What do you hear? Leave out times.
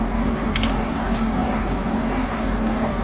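Steady drone of heavy diesel machinery running, the engines of the crane truck, excavator and wood chipper, with a few short sharp knocks scattered through it.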